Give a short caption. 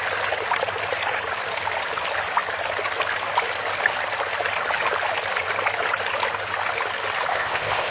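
Sheet of origami paper rustling and crackling under the fingers as it is folded and creased, with many small crackles over a steady hiss.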